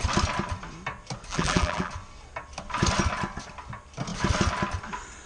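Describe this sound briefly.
Small single-cylinder engine being pull-started with its recoil rope, about seven pulls in a row, each a short burst of cranking that never settles into a steady run.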